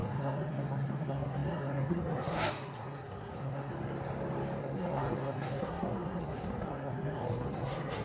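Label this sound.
engine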